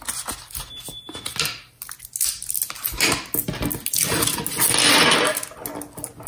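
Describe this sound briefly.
Small scissors snipping through vellum and cardstock in a few sparse cuts.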